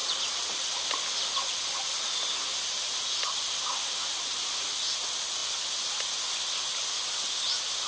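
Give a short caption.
Steady high-pitched chorus of field insects.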